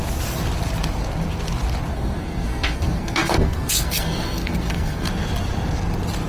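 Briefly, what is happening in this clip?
Steady low rumble with scattered short clicks and knocks.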